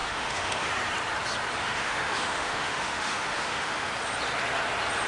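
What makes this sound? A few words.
snow plow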